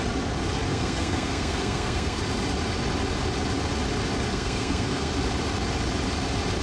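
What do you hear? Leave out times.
Blower-powered furnace burner firing a long open flame: a loud, steady rushing roar of blower air and combustion that does not let up.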